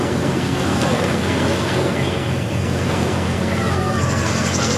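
Small lake waves lapping at a sandy shore in the wind, over a steady low drone. There are faint scattered bird chirps, and a rapid high trill starts about four seconds in.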